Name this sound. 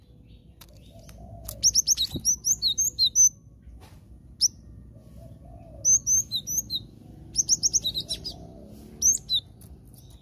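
tit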